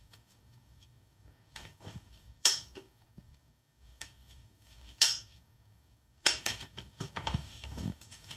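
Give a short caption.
Intermittent handling noises: rubber heater hoses being worked onto a metal pipe by gloved hands.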